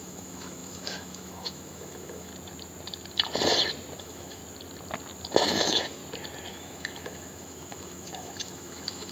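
Close-miked eating of hot instant soupy noodles: two short, loud slurps of noodle strands about three and five seconds in, with quiet chewing and small clicks of the fork in between.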